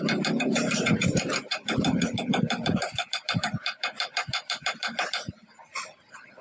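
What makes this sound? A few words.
arc welder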